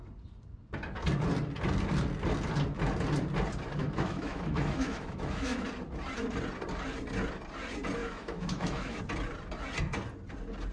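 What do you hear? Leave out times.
Dense crackling and rustling of dry leaves and twigs, mixed with knocks and scrapes of a rusty sheet-metal truck hood panel as it is forced up on its stiff hinge.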